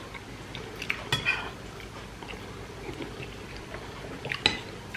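Metal spoon clinking and scraping against a glass bowl of bean soup, a few light clicks about a second in and again near the end, with quiet chewing between.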